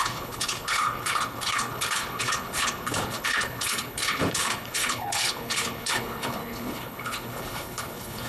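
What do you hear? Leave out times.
Screws being driven by hand into a metal printer-stand bracket.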